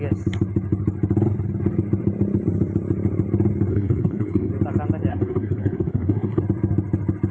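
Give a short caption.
Honda Supra GTR 150's single-cylinder engine running as the motorcycle rides along the road, heard close up from the handlebars.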